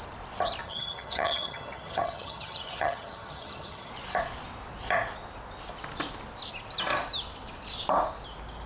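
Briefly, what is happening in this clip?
A chef's knife cutting on a wooden cutting board: single, evenly spaced cuts through pickled cucumbers.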